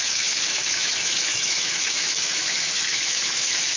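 Italian sausages frying in hot oil in a cast-iron skillet: a steady, even sizzle.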